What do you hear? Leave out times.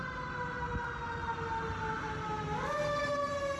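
Fire truck siren wailing.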